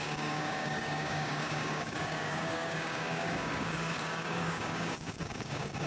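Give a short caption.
Snowmobile engine running steadily at cruising speed, heard from the sled being ridden, under a dense rush of wind and track noise.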